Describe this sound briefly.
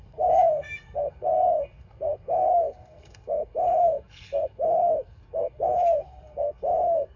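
Spotted dove cooing.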